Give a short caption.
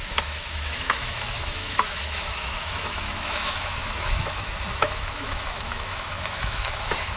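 Wild boar pork frying in its own fat in a metal pot, with no oil added: a steady sizzle with scattered sharp clicks.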